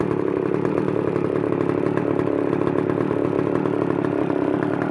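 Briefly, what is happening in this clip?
McCulloch cut-off saw's two-stroke engine idling steadily.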